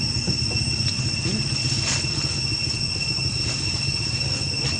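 Steady background noise: a low rumble with a constant high-pitched whine over it and a few faint clicks.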